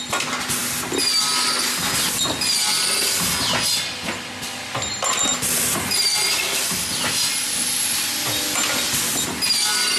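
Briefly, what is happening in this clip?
Automatic hinge-making machine cycling: pneumatic cylinders hiss as they exhaust air.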